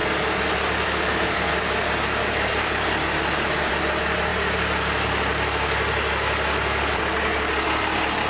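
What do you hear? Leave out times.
Dodge Ram's Cummins turbo-diesel engine running steadily at idle while the truck creeps forward.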